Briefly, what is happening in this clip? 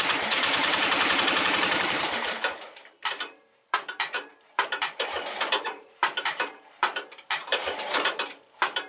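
Early Kohler K-series single-cylinder engine being cranked by its electric starter in repeated bursts without starting.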